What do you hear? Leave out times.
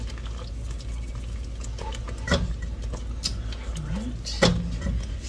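Wire whisk stirring thick gravy in a skillet, with soft scrapes and light ticks against the pan and a couple of sharper clicks.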